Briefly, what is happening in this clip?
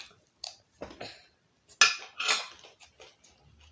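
A metal spoon clinking and scraping against a glass baking dish of rice, in many short sharp clicks.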